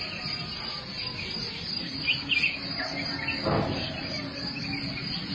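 Insects chirping steadily, with a few short bird chirps about two seconds in and a brief knock a little past the middle.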